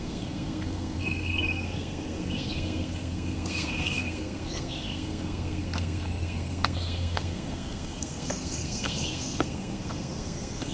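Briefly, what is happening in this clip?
Several birds chirping and calling again and again, over a low hum that comes and goes. A few sharp clicks, the fork knocking on the metal pan, stand out above them.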